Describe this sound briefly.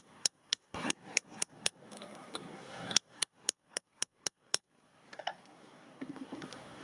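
Small hammer tapping a steel point chisel to chip rock away from quartz crystals: sharp, ringing metallic strikes in quick runs of three to eight blows, with short pauses between runs.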